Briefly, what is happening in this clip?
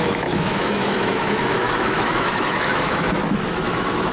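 Electric motor and gear whine of 1/10-scale RC crawler trucks climbing a slope of loose sandy grit, with the tyres crunching over the grit.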